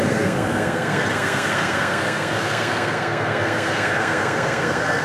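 Old cargo truck's engine running in low gear as it crawls along a dirt road: a steady drone with a faint, steady high whine over it.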